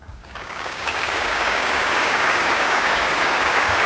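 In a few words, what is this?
applause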